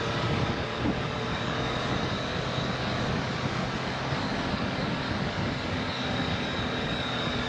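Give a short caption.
2018 Triumph Street Triple RS's 765 cc inline-three engine running at a steady cruise, heard from the rider's seat together with wind and road noise. Its pitch stays nearly level, drifting only slightly.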